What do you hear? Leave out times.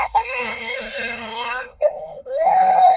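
Toddler boy crying in long, drawn-out cries with short breaks for breath, in a car cabin. He is upset that his father has just stepped out of the car.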